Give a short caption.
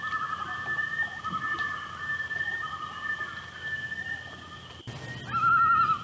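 Common loons calling over a lake.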